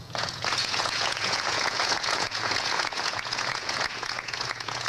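Audience applauding, starting a moment in and thinning out toward the end.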